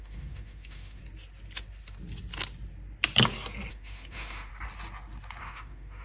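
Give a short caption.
Paper wrap on a coiled braided USB-C cable being rustled and torn by hand, in irregular bursts with scattered sharp clicks and taps of the cable and its cardboard box.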